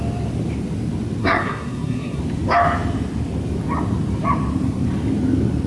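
A dog barking: five short barks spread over several seconds, the second the loudest, over a steady low rumble.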